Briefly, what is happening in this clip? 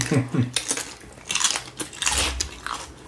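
Close-miked crunching and chewing of a mouthful of taco salad with Cool Ranch Doritos tortilla chips: a rapid run of crisp crunches as the chips break between the teeth.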